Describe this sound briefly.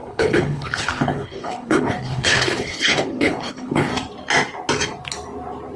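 Steel spoon scraping and clinking against a steel bowl as soaked rice is tipped out into a steel pot of water, a series of short, sharp metallic clinks.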